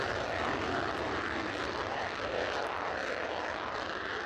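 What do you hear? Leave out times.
F-35A Lightning II's single F135 turbofan at takeoff power without afterburner, a loud continuous jet noise as the fighter rolls down the wet runway and lifts off.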